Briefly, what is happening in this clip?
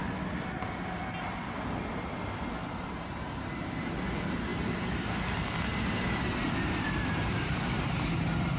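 Jet airliner noise.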